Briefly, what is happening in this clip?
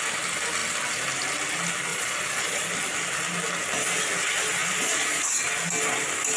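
Spiced tomato and poppy-seed masala sizzling as it fries down in oil in a metal kadai.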